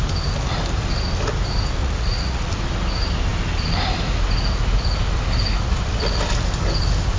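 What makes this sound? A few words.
insect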